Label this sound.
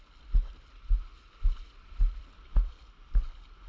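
footsteps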